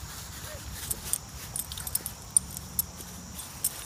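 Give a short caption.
Steady high-pitched chirring of insects.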